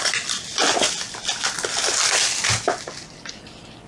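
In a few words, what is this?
shrink wrap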